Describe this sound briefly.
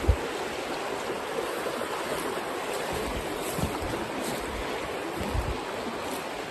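Small woodland stream running, a steady rush of water. A few soft low thumps.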